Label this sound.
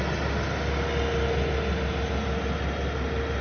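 tractor engine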